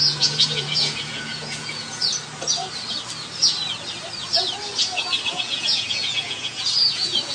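Small birds chirping over and over, each chirp short, high-pitched and falling in pitch.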